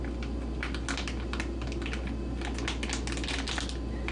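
Fingers pressing a water-filled Ziploc bag's zipper seal shut: a quiet run of small, irregular plastic clicks and crinkles, busiest in the middle.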